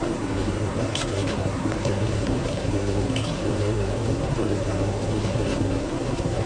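A few faint clicks of a metal spoon scooping soft chocolate spread and scraping it into the dough in a muffin tin, over a steady low hum.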